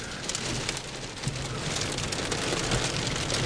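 Heavy rain pelting the windshield and roof of a vehicle, heard from inside the cabin, with scattered sharp hits among the steady rush and growing slightly louder.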